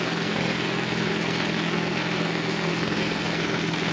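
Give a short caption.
Gasoline engine of a MechMaxx SM-26 portable band sawmill running steadily at working throttle as the band blade cuts along a log.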